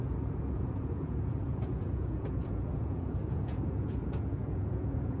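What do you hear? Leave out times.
Steady airliner cabin noise in flight, a continuous rumble from the engines and air system, with indistinct voices.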